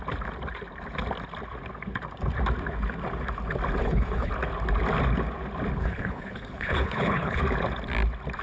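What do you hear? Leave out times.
Whitewater in an artificial whitewater channel rushing and splashing around a camera at the water's surface.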